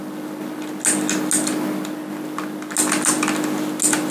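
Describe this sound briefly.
Computer keyboard keys pressed as a phone number is typed in, in short bursts of two or three keystrokes with pauses between, over a faint steady hum.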